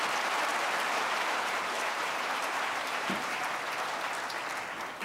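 Audience applauding, the clapping fading steadily and dying away near the end.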